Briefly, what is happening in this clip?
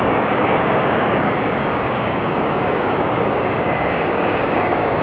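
Airbus A380-861's four Engine Alliance GP7200 turbofans on final approach: steady jet engine noise that grows louder as the airliner nears.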